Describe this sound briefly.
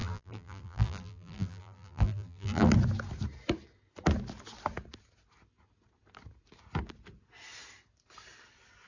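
Phone handled close to its microphone: irregular clicks, knocks and thumps.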